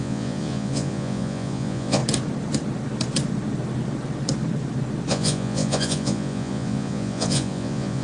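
Light clicks of a computer mouse and keyboard, scattered and in a few quick runs, over a low steady hum.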